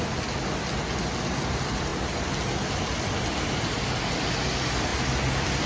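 Heavy tropical downpour pouring onto the road and pavement: a steady, even hiss of rain. Near the end a double-decker bus's engine rumbles low under the rain as it approaches.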